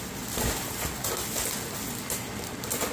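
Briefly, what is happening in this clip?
Plastic bubble wrap and packaging crinkling and crackling as it is handled and pulled apart.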